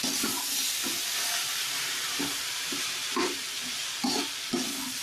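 Sliced okra and other vegetables sizzling in oil in a kadai while a spatula stirs them, scraping against the pan in short, irregular strokes over a steady hiss.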